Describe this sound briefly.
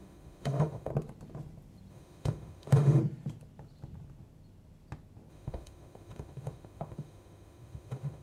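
Plastic back cover of a Samsung Galaxy A14 being pried off its frame with an opening tool: irregular clicks and knocks as the side clips pop loose one by one, with short pauses between.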